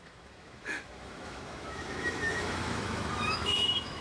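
Street traffic noise that grows louder over the second half, with a brief high tone near the end. A single click about a second in.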